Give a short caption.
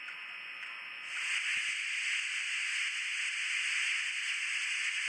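Sound decoder of an N-scale DCC steam locomotive playing through its tiny speaker.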